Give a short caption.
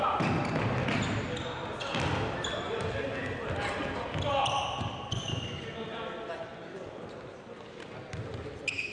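Indoor futsal play in an echoing sports hall: players' shouts and calls, with repeated sharp thuds of the ball being kicked and bouncing on the wooden floor.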